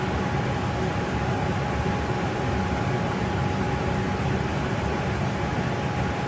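Steady background hum: a low rumble with a faint, even whine held at one pitch throughout.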